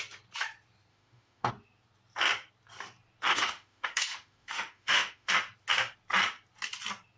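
Wooden salt and pepper grinders twisted by hand over raw chicken, making a run of short grinding crunches about two to three a second. The run follows a sharp knock about one and a half seconds in.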